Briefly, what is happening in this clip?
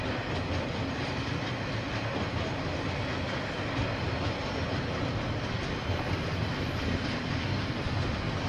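KiwiRail train passing, its steel wheels rumbling steadily along the rails.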